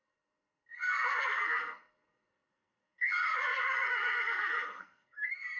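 Horse whinnying: three quavering whinnies that fall in pitch, the first about a second in, the second the longest, and a shorter third near the end.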